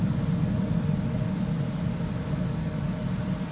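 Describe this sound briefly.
Long low rumble of rolling thunder, fading slowly away, heard through an office window pane.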